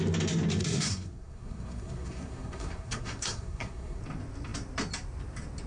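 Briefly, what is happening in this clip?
Steel safety chain links clinking and jingling against the steel tongue of a tow dolly as the chain is handled and positioned for bolting.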